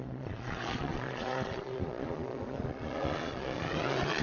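Aircraft engine running as a smoking plane dives, growing louder toward the end.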